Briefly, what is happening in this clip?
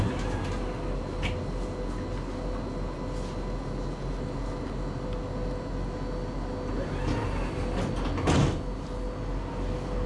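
Inside a tram.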